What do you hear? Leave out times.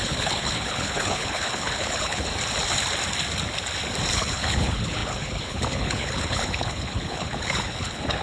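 Wind buffeting the microphone and water rushing and splashing along a sailboat's hull under way, in uneven gusts, with a couple of brief sharp knocks.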